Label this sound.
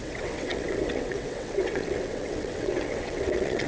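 handling noise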